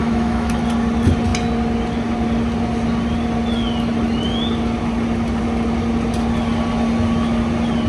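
Heavy diesel fire apparatus running steadily at a fire scene: a constant engine drone with a steady pitched hum over a wide rumble. The hum drops out near the end. Faint short chirps repeat high above it.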